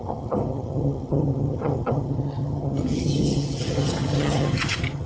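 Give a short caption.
Scattered light knocks and clicks of gear being handled in an aluminum fishing boat.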